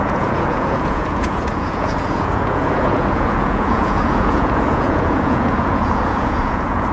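Steady city street traffic noise, a car engine running close by, swelling slightly around the middle.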